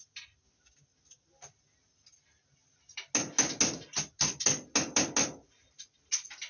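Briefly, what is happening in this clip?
Hammer tapping a push-in Romex cable connector into the knockout of an electrical box until it snaps in. Quick sharp taps come in bursts.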